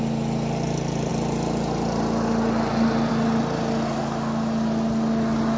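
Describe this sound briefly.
Petrol walk-behind rotary lawn mower's small single-cylinder engine running steadily on a test run of the self-propelled drive, just repaired.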